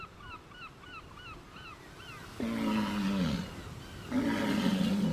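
Animal calls: a steady run of short, high chirping calls, about two or three a second, with two long, rough calls of about a second each cutting in about two and a half and four and a half seconds in, each falling at the end, the loudest sounds here.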